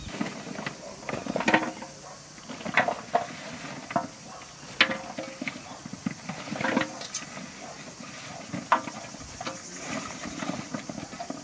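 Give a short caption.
Raw cauliflower florets and carrot pieces being handled and dropped into a large metal basin.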